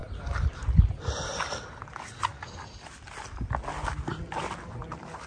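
A dog making a few faint, short sounds, among scattered small clicks and rustles.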